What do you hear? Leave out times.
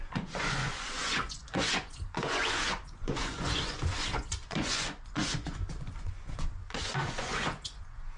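Hand squeegee dragged in quick, uneven strokes across a wet varnished wooden floor, its blade rubbing on the boards and sweeping the water along.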